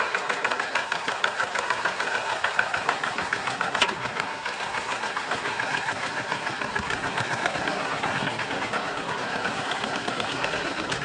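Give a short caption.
Kubota RT120 single-cylinder diesel engine on a walk-behind two-wheel tractor, running steadily under load with a rapid, even firing beat as its steel cage wheels puddle a flooded rice paddy.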